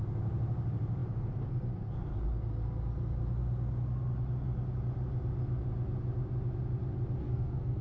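Semi truck's diesel engine and road noise heard from inside the cab while driving slowly: a steady low drone with no change in pace.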